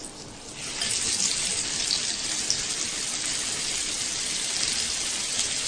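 Pepper-crusted steaks sizzling in a hot frying pan. A steady, even hiss starts about half a second in as clarified butter goes into the pan.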